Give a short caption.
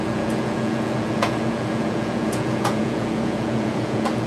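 A steady machine hum with a low drone, over which come scattered small clicks and taps as wire connectors are handled and pushed onto the refrigerator compressor's terminals.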